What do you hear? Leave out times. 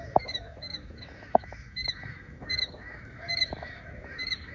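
Quail chicks peeping.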